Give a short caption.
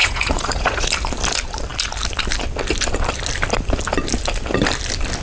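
A person chewing and biting food close to the microphone, with many sharp, irregular crunches. A steady low hum sits underneath.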